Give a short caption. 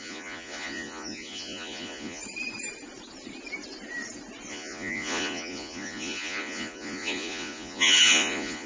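Several birds calling and chirping over a steady high hiss.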